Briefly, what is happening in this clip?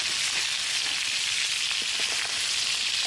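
Carp steaks sizzling steadily as they fry in hot oil in an iron kadai. A metal spatula scrapes and taps the pan now and then as the pieces are turned and lifted out.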